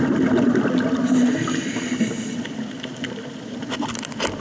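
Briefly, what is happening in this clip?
Scuba diver breathing through a regulator underwater.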